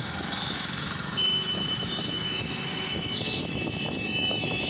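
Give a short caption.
A moving open three-wheeler's engine and road and wind noise heard from on board, running steadily at road speed.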